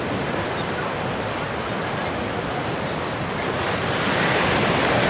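Steady rushing noise of sea surf and wind, growing a little louder about three and a half seconds in.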